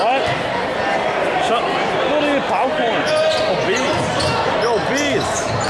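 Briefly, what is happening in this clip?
Basketball game in a gymnasium: the ball bouncing on the hardwood court over steady crowd chatter, echoing in the large hall.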